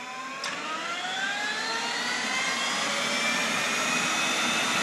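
RU-19A-300 turbine engine spooling up during a start, its whine rising steadily in pitch and loudness. A sharp click sounds about two-thirds of a second in.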